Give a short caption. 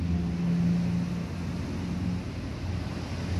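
Steady low rumble of an unseen motor.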